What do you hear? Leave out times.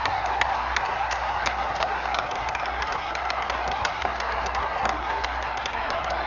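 Stadium crowd cheering on an old TV football broadcast just after a long touchdown run, a steady noise of many voices.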